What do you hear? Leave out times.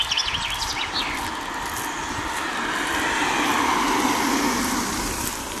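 Outdoor village street ambience picked up by a camera's built-in microphone.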